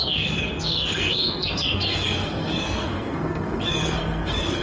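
Songbirds chirping: a run of short, quick sweeping chirps repeated every second or so, over a faint steady low hum.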